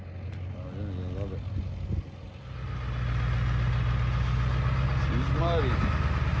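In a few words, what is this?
skid steer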